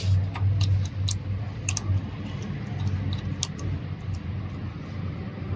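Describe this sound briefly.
Light metallic clicks and taps at irregular intervals, from small parts and tools being handled while a diesel fuel injection pump is put back together, over a steady low hum.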